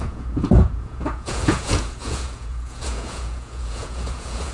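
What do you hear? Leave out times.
A person rummaging through stored things.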